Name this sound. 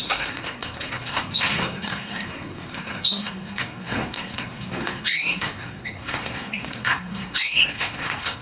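canary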